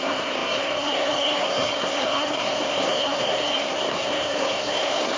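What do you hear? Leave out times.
Electric hand mixer running steadily.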